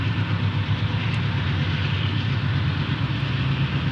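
Santa Fe diesel locomotives approaching, their engines running with a steady low drone under a steady hiss.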